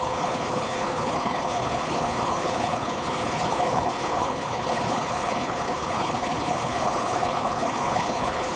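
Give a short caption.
Shop vac running steadily together with the motor of a Shopsmith lathe spinning a graphite rod, a constant whooshing noise with a steady whine.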